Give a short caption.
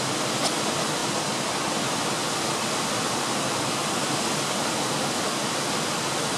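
Siklawa waterfall in the Tatra mountains, water falling and cascading over rock in a steady, unbroken rush.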